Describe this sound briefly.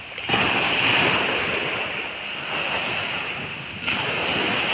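Small waves breaking and washing up on a sandy beach.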